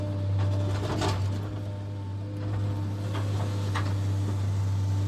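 JCB JS 235 HD tracked excavator's diesel engine running steadily, heard from inside the cab as a loud low drone. A few short knocks and rattles stand out over it as the bucket dumps sand and swings back.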